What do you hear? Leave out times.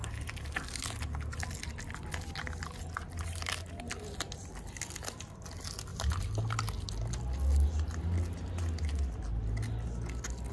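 Husky chewing chicken backs, the bones cracking in sharp, irregular crunches.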